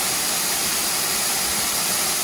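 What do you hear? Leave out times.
Waterfall pouring onto rock, a steady, even rush of water.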